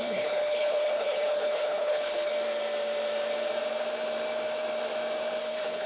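Handheld electric heat gun running steadily, a whine from its fan over rushing air, as it shrinks heat-shrink tubing over soldered battery wires.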